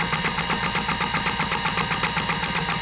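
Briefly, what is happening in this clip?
Hitachi DK505-2 26 MB stepper-motor hard drive running, with its spindle whine steady under everything.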